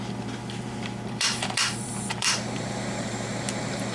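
Three sharp clicks from the igniter of a small pen-style butane torch as it is lit, the second following quickly on the first, over a steady low hum.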